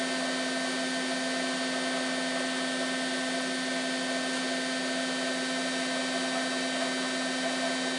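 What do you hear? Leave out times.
Hotpoint 1000 De Luxe WM23W Aquarius Ultima washing machine on its final spin, holding a steady speed: an even mechanical whine of several held tones, the strongest one low, with no change in pitch or level.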